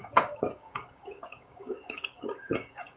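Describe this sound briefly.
A person chewing and lip-smacking close to the microphone.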